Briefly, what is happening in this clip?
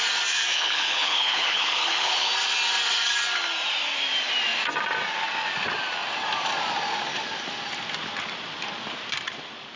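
Corded circular saw cutting wooden boards in two long cuts.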